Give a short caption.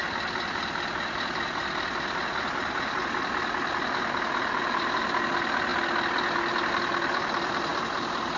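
Scania R560's 16-litre V8 diesel idling steadily.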